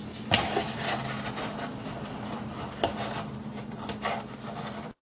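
Papercraft model pieces being handled and fitted together: light rustling and scraping of paper with two sharper taps, over a faint steady hum. The sound cuts out completely just before the end.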